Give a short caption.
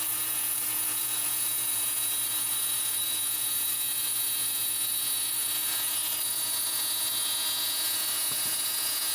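Vertical milling machine running at a steady pitch, its small end mill cutting along the cocking slot of a Weihrauch HW95 air-rifle piston. The cutter takes light passes to knock off the high spots in the slot.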